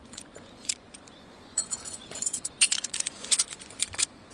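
Folding black metal stand being lifted out of its hard case and unfolded, its thin metal legs clinking and rattling. The clinks come in quick clusters, loudest about one and a half seconds in and again from two and a half to three and a half seconds in.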